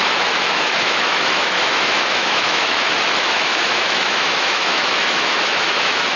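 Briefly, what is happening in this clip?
Steady rain falling on leafy garden plants and paving, an even hiss that does not let up.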